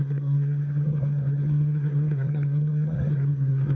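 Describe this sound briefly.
A quadcopter's electric motors and propellers droning steadily, heard from a GoPro mounted on the frame, with a couple of brief wavers in pitch.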